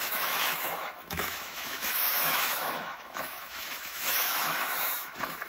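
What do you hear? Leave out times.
A soapy dry-paste sponge squeezed and wrung over and over in rubber-gloved hands: wet squishing of foam and water in several irregular swells.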